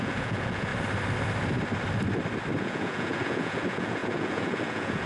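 Steady rumble of a C58 steam locomotive moving slowly while shunting, heard from a distance, with wind buffeting the microphone; no distinct chuffs stand out.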